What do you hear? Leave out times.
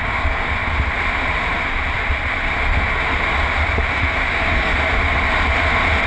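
Riding noise on a road bike: wind rushing over a handlebar-mounted GoPro and tyres running on a concrete path, a steady rush with a low rumble, with a few sharp knocks along the way.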